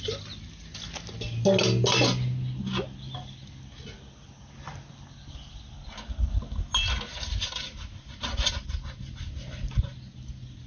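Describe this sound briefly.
Metal dishes (a steel cup, a teapot and a metal tray) knocking and clattering as they are rinsed by hand, with water poured over them.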